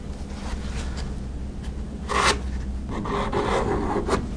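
Plastic squeegee scraping thick epoxy filler across a fibreglass hull panel, faint. One short scrape comes about halfway through, then a longer, softer scraping with a small click near the end.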